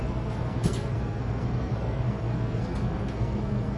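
MTR M-train electric multiple unit standing at a platform with its doors open: a steady low hum from its onboard equipment and ventilation, with a faint click about a second in.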